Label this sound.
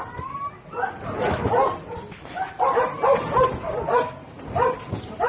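dog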